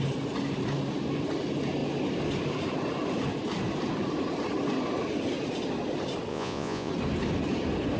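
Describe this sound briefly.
Passenger coaches of an EP09-hauled intercity train rolling past at low speed, wheels clicking over the rail joints with steady rolling noise.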